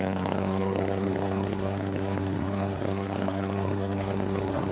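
Military cargo truck's engine running at a steady speed with a constant low hum, heard from inside the canvas-covered cargo bed.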